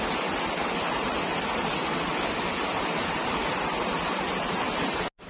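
Steady rushing of a flowing mountain stream. It cuts out for a split second about five seconds in, then goes on slightly quieter.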